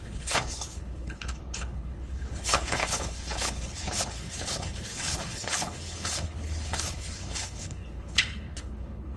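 Paper banknotes being handled: a continual run of crisp rustles and flicks as the bills are fanned out and sorted, with a sharper snap about three seconds in and another near the end. A low steady hum sits underneath.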